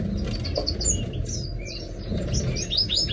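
Small birds chirping in short, high-pitched notes, ending in a quick run of falling chirps, over a steady low background rumble.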